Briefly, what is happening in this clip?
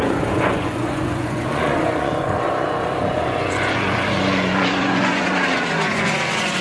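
Supermarine Spitfire's V12 piston engine and propeller running loud and steady in a low pass.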